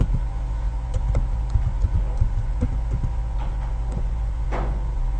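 Computer keyboard keys clicking at irregular intervals during typing, over a steady low electrical hum.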